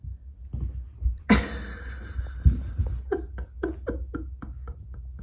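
Cat hissing during a play fight: a sudden hiss about a second in, followed by a quick run of about ten short pulses, roughly five a second, fading out.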